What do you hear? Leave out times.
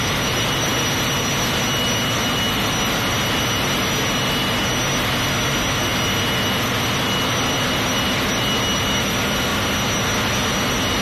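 Very noisy, steady roar of a container ship's engine room, with its large diesel engines and machinery running, and a constant high-pitched whine on top.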